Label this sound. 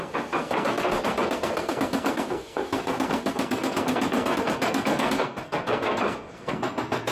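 dent repair hammer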